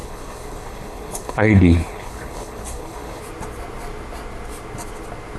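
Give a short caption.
Marker pen writing on paper, a faint run of short scratchy strokes as words are written out.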